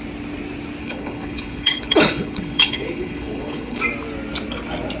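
Cutlery clinking a few times against plates over a steady low hum. About two seconds in, a loud short sound slides steeply down in pitch.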